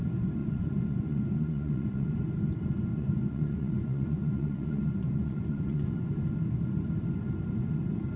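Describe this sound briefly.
Jet airliner cabin noise in the climb after takeoff: the steady rumbling roar of the engines and airflow over the wing, with a thin steady whine above it.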